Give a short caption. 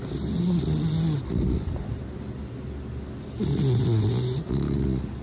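A sleeping grey pit bull-type dog snoring.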